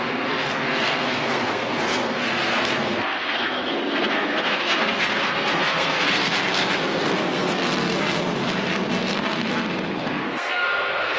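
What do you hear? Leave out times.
Jet noise from an F-22 Raptor's twin Pratt & Whitney F119 afterburning turbofans, a loud steady roar as it flies its display overhead.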